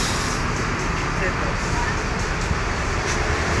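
Steady road traffic noise from a busy city street: a continuous, even rumble and hiss.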